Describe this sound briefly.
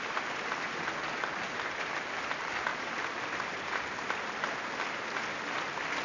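Concert audience applauding steadily, a dense, even clapping that holds without let-up.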